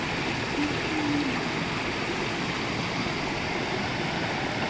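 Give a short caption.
Small woodland stream running steadily over rocks.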